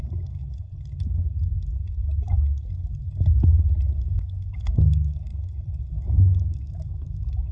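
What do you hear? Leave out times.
Muffled low rumble of water moving around the submerged recording phone while snorkelling, swelling and easing, with a few sharp clicks and knocks.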